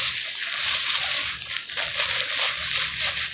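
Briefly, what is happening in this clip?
Plastic-gloved hands squishing and rubbing purple hair dye through wet hair, a wet scrunching rustle in long stretches with a few brief pauses.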